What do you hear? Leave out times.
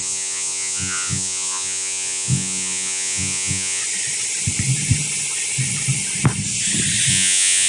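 Compressed air hissing steadily through a gravity-feed paint spray gun as it sprays paint.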